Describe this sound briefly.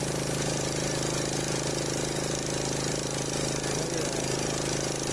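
Portable band sawmill running steadily with its engine going while it saws a sinker cypress log.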